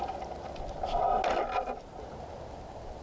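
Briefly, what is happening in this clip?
Plastic handling noises while cabin air filters are fitted into their housing.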